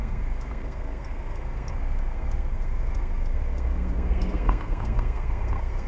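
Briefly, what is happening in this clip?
Steady low rumble of a road vehicle driving.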